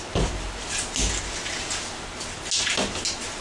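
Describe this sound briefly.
Irregular clicks and knocks of bottles, caps and small spice containers being handled, opened and set down on a stainless steel kitchen counter while chicken pieces are seasoned.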